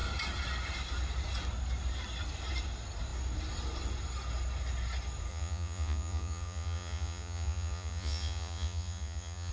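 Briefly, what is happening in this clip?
Freight train cars rolling away on the track.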